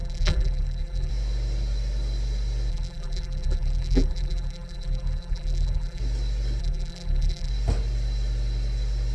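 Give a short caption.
Steady hum of a running kitchen appliance's fan and motor, with about five light knocks scattered through it.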